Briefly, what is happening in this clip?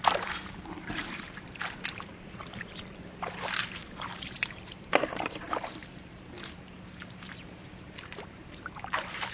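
Shallow muddy water splashing and sloshing as a mesh hand net is dipped and dragged through mud.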